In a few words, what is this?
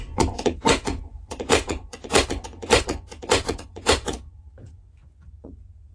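hand tools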